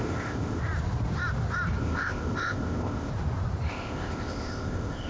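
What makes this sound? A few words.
crow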